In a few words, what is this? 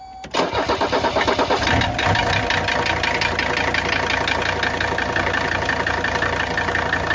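diesel engine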